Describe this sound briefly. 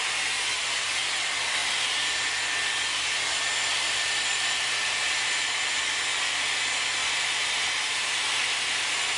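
Hot-air styling brush blowing steadily through hair: a constant rush of air with a thin high whine from its motor.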